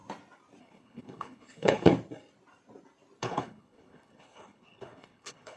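A few short knocks and clatters of a rice cooker and a plastic plate being handled as rice is scooped out, the loudest about two seconds in.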